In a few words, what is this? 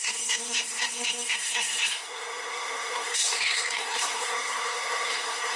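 welding arc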